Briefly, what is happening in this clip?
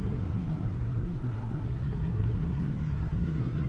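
Harley-Davidson Fat Boy's air-cooled V-twin engine running steadily as the motorcycle rides along, a low, even engine note.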